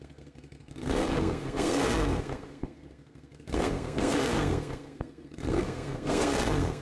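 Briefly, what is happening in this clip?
Motorcycle engine free-revved through its exhaust in repeated blips, about eight in all and mostly in pairs, each rising in pitch and falling back to a steady idle in between.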